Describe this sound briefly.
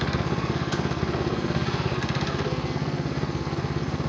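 Craftsman garden tractor engine running steadily while its front-end loader digs dirt.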